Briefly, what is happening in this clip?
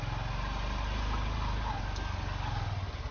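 Honda SP125's single-cylinder engine running steadily while the motorcycle is ridden, a fast even pulse of low exhaust beats.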